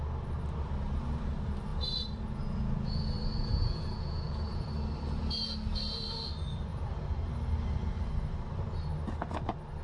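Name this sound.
background noise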